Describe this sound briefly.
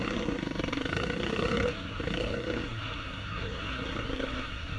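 Dirt bike engine running along a rough trail, its pitch rising and falling as the throttle opens and closes.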